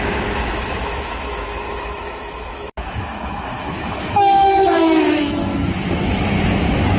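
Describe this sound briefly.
Passing trains in a run of short clips cut together, their running noise rumbling and rising and falling.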